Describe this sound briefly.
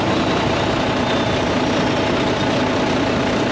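Semi truck's diesel engine idling steadily, heard close up in the open engine bay, just restarted after its fan and fan clutch were replaced.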